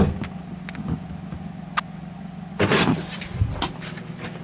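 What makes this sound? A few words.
handling noise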